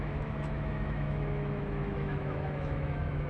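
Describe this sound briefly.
Scania OmniCity city bus heard from inside the passenger cabin: a steady low engine drone, with a faint whine that slowly slides in pitch. Passengers talk over it.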